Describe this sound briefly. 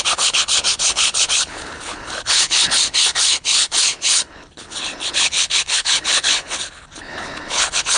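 Hand sanding block rubbed back and forth along the cut edge of a plywood template, in quick rasping strokes. The strokes come in several runs broken by short pauses.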